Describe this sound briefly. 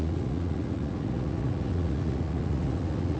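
Small high-wing bush plane's piston engine and propeller droning steadily in flight, heard from inside the cabin.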